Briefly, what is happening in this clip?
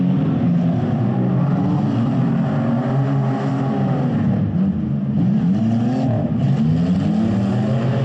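Several demolition derby cars racing a figure-8 dirt track, their engines revving up and down in overlapping waves.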